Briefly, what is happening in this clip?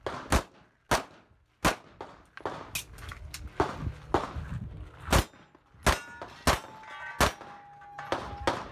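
About twenty pistol shots fired in quick, irregular strings, with steel targets clanging and ringing as they are hit.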